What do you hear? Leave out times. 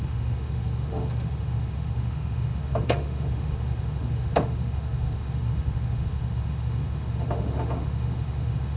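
Masterbuilt rotisserie running: a steady low motor hum as the square spit rod turns in its bushing, broken by a few sharp clicks and short squeaky creaks.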